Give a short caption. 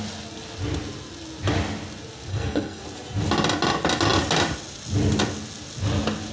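Butter sizzling in a frying pan under slices of garlic bread, with a wooden spatula scraping and tapping against the pan.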